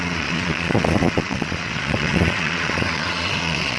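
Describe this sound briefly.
Yanmar AW-82V rice combine harvester running steadily as it cuts and threshes, its engine and threshing machinery growing fainter as it moves away.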